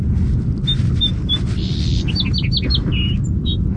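A small bird singing: three short whistled notes about a second in, then a quick run of falling chirps and two more notes near the end. A steady low rumble lies underneath.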